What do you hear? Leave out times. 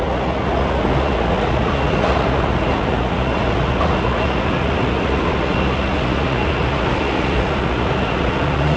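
Heavy machinery runs with a steady low drone as the tanker loads oily water, most likely the truck's engine driving the loading pump.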